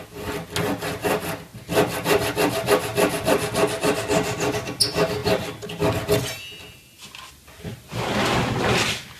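Flush cut hand saw cutting off an alignment peg flush with the table edge, in a long run of rapid, even back-and-forth strokes. After a short pause a second, briefer run of strokes follows near the end.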